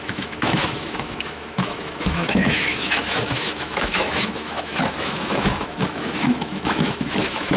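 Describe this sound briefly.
A cardboard shipping box being opened and unpacked by hand: cardboard flaps scraping and packing material rustling and crinkling, with many short clicks and taps.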